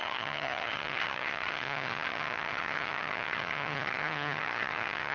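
Studio audience applauding steadily, with a man's voice faintly underneath now and then.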